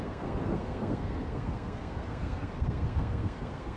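Wind buffeting the camera microphone as a low rumble, with a stronger gust about three seconds in.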